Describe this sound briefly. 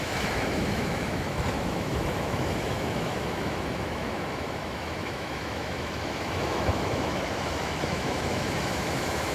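Small ocean waves breaking and washing up a flat sandy beach.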